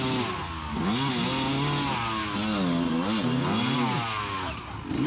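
Dirt bike engine revving up and falling back again and again, about once a second, as the bike is ridden up a steep, muddy trail.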